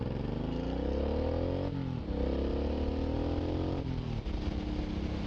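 Suzuki Boulevard M109R's 1783 cc V-twin under hard acceleration. The revs climb, dip briefly at an upshift about one and a half seconds in, and climb again. At another shift about three and a half seconds in they drop and settle to a steady lower note.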